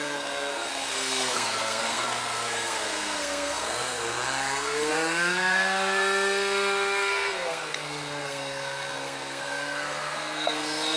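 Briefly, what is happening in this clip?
Thunder Tiger .46 two-stroke glow engine of a radio-controlled model Harmon Rocket III in flight, its pitch rising and falling as the plane climbs, dives and passes.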